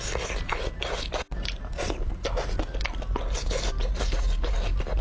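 Close-miked chewing of thick, saucy spicy noodles: wet mouth smacks and clicks, with chopsticks scraping through the noodles in the bowl, over a steady low hum. The sound drops out briefly about one and a half seconds in.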